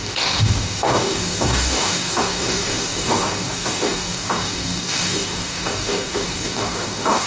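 Spiral wire whisk beating eggs in a bowl, the wire tapping and scraping against the bowl in short, irregular strokes, over a steady sizzle from vegetables sautéing in a pan.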